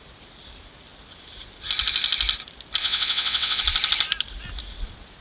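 Airsoft electric rifle firing two full-auto bursts: a short burst about one and a half seconds in, then a longer one of just over a second right after, each a fast, even rattle of shots.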